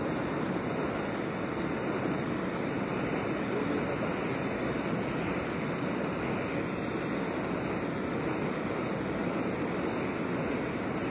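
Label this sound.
gas torch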